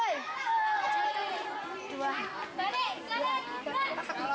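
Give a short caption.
Schoolchildren's voices talking and calling out over one another, likely the line answering a count-off command during scout drill.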